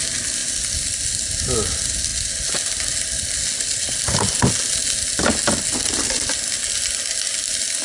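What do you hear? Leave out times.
Sausages sizzling steadily in a frying pan on a Coleman dual-fuel camp stove.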